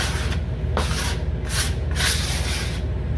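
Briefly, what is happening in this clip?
Hands kneading a flour-and-water dough on a floured countertop: irregular soft rubbing and scraping of the dough against the counter, with a plastic bench scraper scraping the surface and a few sharp knocks, over a steady low hum.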